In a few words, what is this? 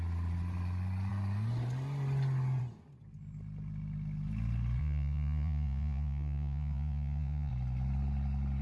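car engine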